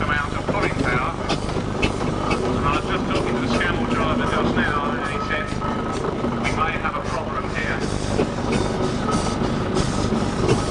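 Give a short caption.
Steam traction engine running, its flywheel turning.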